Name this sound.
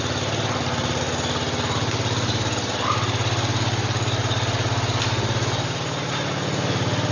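tractor engine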